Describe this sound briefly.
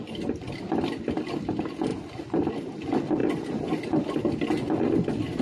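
Percheron–Standardbred cross draft horse walking in harness through deep snow: an uneven run of hooves crunching in the snow.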